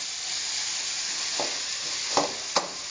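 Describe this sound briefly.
Crushed chilli and spices frying in hot coconut oil with a steady sizzle, while a spatula stirs and knocks against the pan.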